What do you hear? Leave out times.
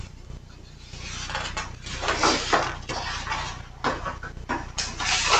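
Pages of a large picture book rustling and flapping as they are leafed through by hand, in several irregular bursts of paper noise.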